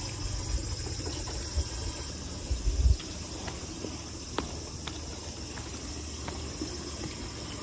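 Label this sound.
insects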